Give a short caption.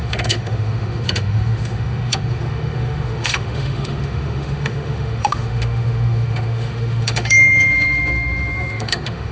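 Metal wrench clicking and clinking against an oil cooler line fitting, in sharp, scattered clicks over a steady low rumble.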